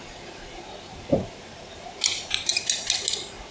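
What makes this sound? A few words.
kitchen utensils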